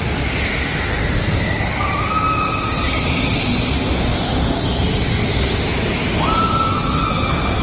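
Go-karts running around an indoor track out of sight: a steady rumble of karts with two short rising motor whines, one about two seconds in and one near the end.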